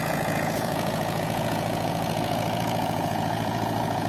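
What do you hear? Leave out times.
Diesel engines of a farm tractor and a road roller running steadily.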